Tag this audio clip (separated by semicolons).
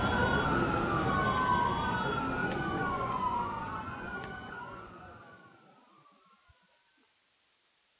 ambient; crash; foley; outdoor; window